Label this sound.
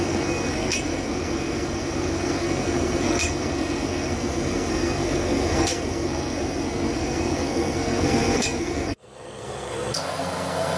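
hammer on anvil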